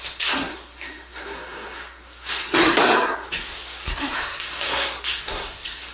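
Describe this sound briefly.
Toys and books being handled by a baby and an adult on a play mat.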